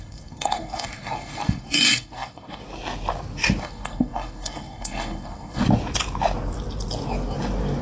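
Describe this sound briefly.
Close-miked chewing and crunching of roasted chicken and jollof rice, with scattered sharp clicks as a fork works at the food.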